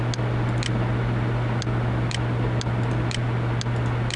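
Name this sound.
ticking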